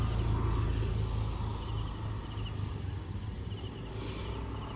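Night insects: a steady high-pitched insect drone with short cricket chirps repeating every second or so, over a low rumble that fades after the first couple of seconds.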